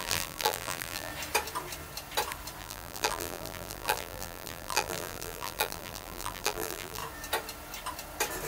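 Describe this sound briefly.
Comtoise clock ticking steadily, its escapement beating evenly as the lyre pendulum swings. The ticking is faint.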